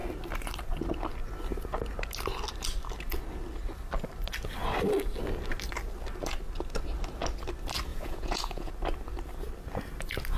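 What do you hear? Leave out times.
A person biting and chewing a soft cream-filled mochi, making irregular clicking mouth sounds, a few of them louder.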